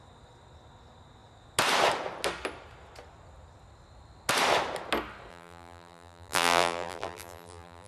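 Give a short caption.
Glock 43 9mm subcompact pistol fired slowly, one shot at a time.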